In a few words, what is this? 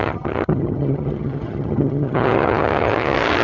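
wind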